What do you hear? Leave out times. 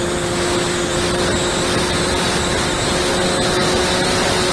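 E-flite Convergence VTOL model plane's electric motors and propellers running steadily in forward flight, a constant hum with a higher whine, picked up by a camera on the airframe under heavy wind rush over the microphone.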